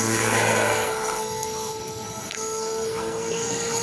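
Align T-Rex 450 electric RC helicopter running on the ground, its motor and spinning rotor giving a steady tone, with one sharp click about two and a half seconds in.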